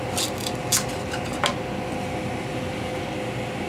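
3D-printed dial being pried loose from the printer's glue-coated glass bed: five sharp clicks and cracks in quick succession, the loudest about a second in, over the steady hum of the printer's cooling fans.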